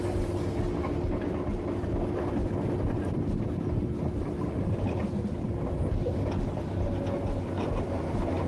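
Huina remote-control dump truck towing two trailers: a steady electric motor and gear whine, with scattered clattering and rattling as the wheels and trailers run over bumpy dirt.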